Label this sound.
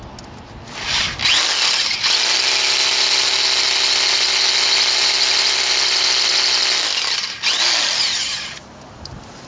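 hammer drill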